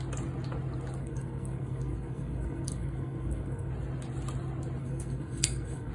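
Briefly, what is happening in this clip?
Silicone spatulas stirring and scraping very thick cold-process soap batter in plastic pouring cups, with scattered light clicks and taps against the cup walls over a steady low hum. The batter has thickened so far that it is hard to stir.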